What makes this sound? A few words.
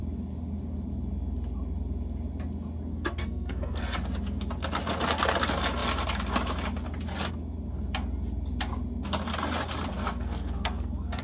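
frying meat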